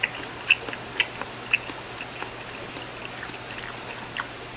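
Chopsticks working instant ramen in a ceramic bowl: scattered light clicks and small wet sounds as the noodles are stirred and lifted from the broth, several in the first two seconds and a few more later, over a low steady hum.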